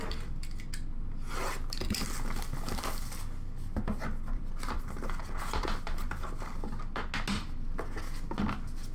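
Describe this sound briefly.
Packaging torn open and crinkled as a sealed trading-card box is unwrapped, with scattered light clicks and knocks from cards and cardboard being handled.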